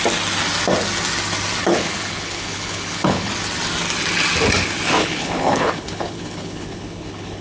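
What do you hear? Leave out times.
Fatty pork sizzling as it fries in a pan.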